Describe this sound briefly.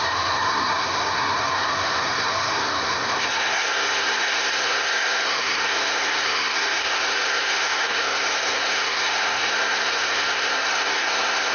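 9x20 benchtop CNC metal lathe running with a steady whine while its tool turns a cast iron backing plate.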